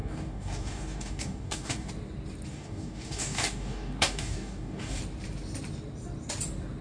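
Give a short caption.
A handful of sharp, light taps at irregular intervals.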